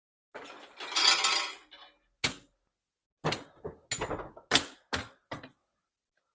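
Metal handling noises from a shop engine hoist and its hanging chain being moved into position: a scraping rustle about half a second in, then a run of sharp, irregular clinks and knocks.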